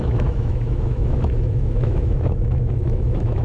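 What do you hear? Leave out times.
Wind rushing over the microphone of a handlebar-mounted camera on a moving road bike, a loud, steady low rumble with frequent small clicks and rattles.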